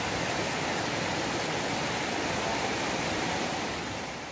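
Water cascading over a small river waterfall into the shallow pool below, a steady rushing that fades out near the end.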